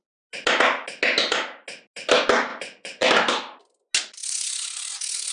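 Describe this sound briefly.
Small magnetic balls clicking and clattering in quick clusters as rows of them snap together.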